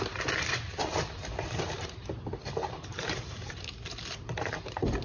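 Plastic packets of brake caliper seal kits crinkling and rustling as they are handled, with one sharp knock on the bench about five seconds in.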